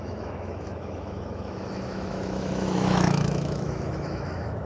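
Yamaha Aerox V2 scooter's single-cylinder 155 cc engine running steadily on the move, with a swell of rushing noise that peaks about three seconds in and eases off, the engine note dropping a little after it.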